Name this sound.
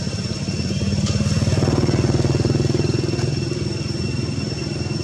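engine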